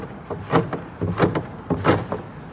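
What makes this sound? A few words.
snow digging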